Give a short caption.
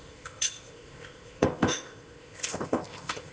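Spoon and bowl clinking and knocking in irregular taps, with some wet sounds, as chicken is mixed with a yogurt, ginger, garlic and salt marinade.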